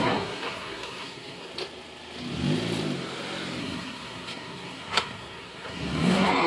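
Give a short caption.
Car rolling slowly forward and back with its engine running, and a creaking from the right front wheel that sounds like a rocking chair. It comes in repeated swells, with a few sharp clicks between.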